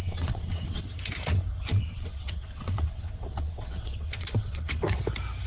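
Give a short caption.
Irregular clicks and metallic knocks of a ratcheting torque wrench being worked on the intermediate steering shaft's joint bolt.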